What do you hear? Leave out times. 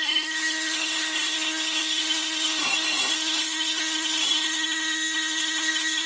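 CNC router spindle running at a constant high speed, giving a steady whine, while its small end mill cuts grooves through wood.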